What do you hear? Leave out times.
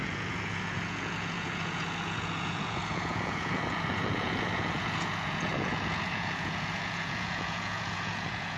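Ford farm tractor engine running steadily while driving a 6-foot rotary brush hog mower through grass.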